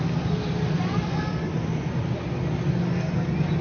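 A steady low mechanical hum, with faint voices of people nearby.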